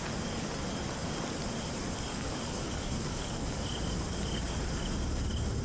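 Crickets and other insects chirping steadily. A low rumble swells steadily louder from about one and a half seconds in, and one brief sharp sound comes near the end.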